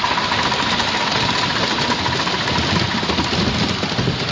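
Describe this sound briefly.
1/8-scale live steam model of a Pennsylvania Railroad K4sa locomotive and its passenger cars passing on the track, a dense rattle and clatter of wheels and running gear that swells as the train draws near.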